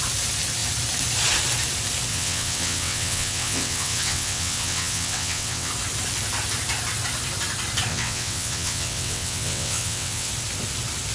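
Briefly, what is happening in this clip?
Shrimp and squid sizzling on a hot steel teppan griddle.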